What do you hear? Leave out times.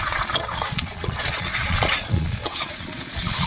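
Potato and pumpkin pieces with cumin and ginger paste sizzling in hot oil in a wok, while a metal spatula stirs and scrapes against the pan in short strokes.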